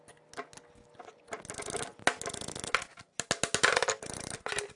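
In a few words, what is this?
ratchet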